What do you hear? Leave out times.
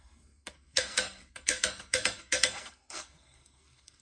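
Socket wrench ratcheting on a car wheel's lug nuts.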